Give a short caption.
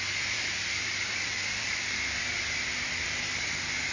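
High-pressure car-wash wand spraying a steady jet of water onto a car's body: a continuous loud hiss with a steady low hum underneath.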